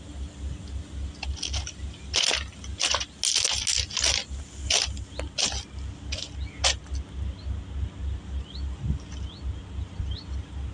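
Footsteps crunching on gravel track ballast, a run of uneven steps through the middle, with a few faint bird chirps near the end before the sound cuts off.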